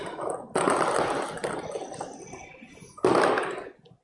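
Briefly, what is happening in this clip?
Table tennis rally: a celluloid-style ping-pong ball clicking off rubber paddles and bouncing on the table.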